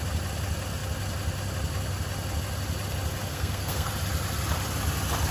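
1948 Lincoln Continental's 292 cubic-inch V12 engine idling steadily, a low even rumble.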